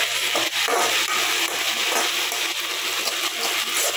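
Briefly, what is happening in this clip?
Drumstick leaves sizzling as they are stir-fried in a metal kadai, a metal spatula scraping and turning them against the pan.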